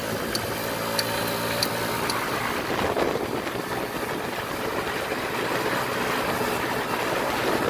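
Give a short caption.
Motorcycle engine running while riding along a street, with wind rushing over the microphone.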